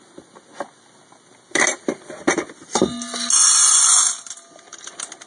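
Freshly roasted coffee beans being tipped into a stainless steel bowl. Scattered clicks and knocks, then a knock about two and a half seconds in sets the bowl ringing, followed by a dense rush of beans rattling against the steel for about a second.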